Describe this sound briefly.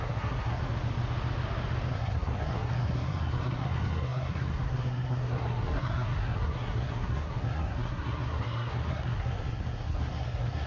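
Honda VT250F Integra's 250 cc V-twin engine running on the road.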